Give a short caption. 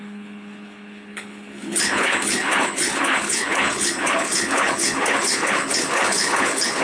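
Automatic agarbatti (incense-stick) making machine.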